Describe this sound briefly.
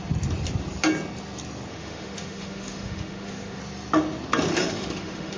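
A spoon stirring moong dal in a metal pot, knocking against the pot's side several times with wet stirring in between.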